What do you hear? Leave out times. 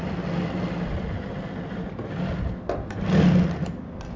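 Industrial sewing machine running, stitching a seam through doubled organza.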